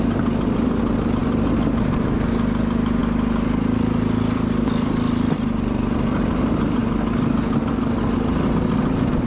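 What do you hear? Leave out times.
Sears Suburban SS12 garden tractor engine running steadily at an even speed.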